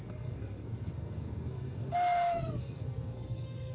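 Cummins ISL9 diesel engine of a NABI 40-SFW transit bus heard on board, running with a steady low rumble and a faint whine. About two seconds in comes the loudest sound, a loud half-second burst of hiss with a whistling tone, which then slides down in pitch and fades.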